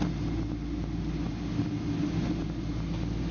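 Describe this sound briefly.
Boeing 777 cabin noise heard from a passenger seat: the steady drone of the twin jet engines and airflow, with a few low hum tones held at an even level.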